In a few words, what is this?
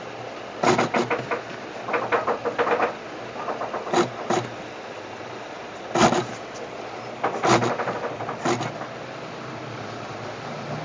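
sewing machine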